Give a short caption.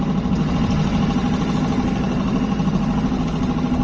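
Small fishing boat's outboard motor running steadily at slow trolling speed.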